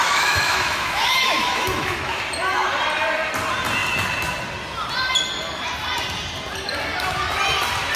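Volleyball being struck and bouncing during a rally on a gym's hardwood court, the hits sounding as short knocks. Players and spectators call out throughout, echoing in the large hall.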